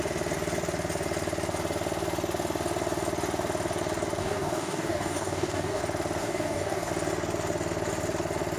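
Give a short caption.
Loncin petrol engine of a petrol-electric miniature locomotive running steadily under way.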